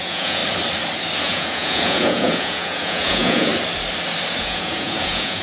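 Pressure-washer nozzle spraying a fan of water onto a car door panel: a steady hiss of water striking the paint.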